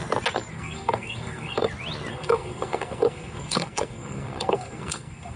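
Two metal Beyblade tops, Galaxy Pegasus W105R2F and Sol Blaze V145AS, spinning in a plastic stadium and hitting each other with sharp clacks, about one or two a second, over a faint steady whir.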